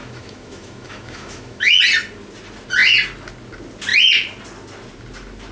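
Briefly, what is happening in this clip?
Quaker parrot (monk parakeet) giving short, sharp calls.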